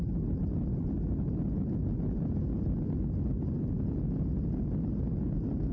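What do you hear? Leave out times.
Boeing 757 jet engines at takeoff power heard from inside the passenger cabin.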